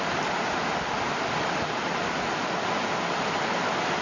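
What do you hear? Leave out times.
Fast-flowing stream rushing and splashing over rocks, a steady roar of water.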